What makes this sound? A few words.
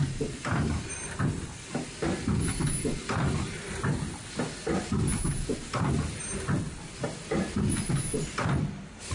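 mask machine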